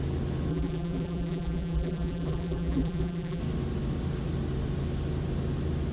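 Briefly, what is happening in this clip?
Helicopter in flight: its rotors and engine make a loud, steady drone with several constant low tones.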